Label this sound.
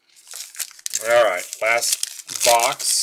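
card pack wrapper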